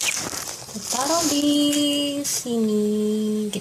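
A woman humming two long held notes, the first sliding up into a steady pitch and the second a little lower. A brief rustle of the wallpaper sticker sheet being handled comes at the very start.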